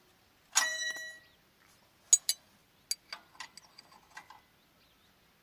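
A metal part struck once with a short ringing clink about half a second in, then a string of sharp metallic clicks and taps over the next two seconds, as metal parts and tools are handled.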